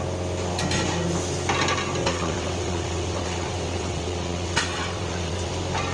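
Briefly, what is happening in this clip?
Cooking in a large pot: a metal utensil now and then knocks and scrapes against the pot, over a continuous low kitchen hum.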